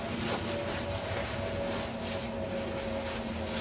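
Steady background hiss with a faint steady hum, and soft rustling of feet in dry leaf litter.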